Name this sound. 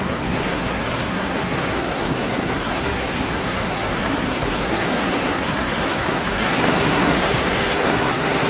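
rain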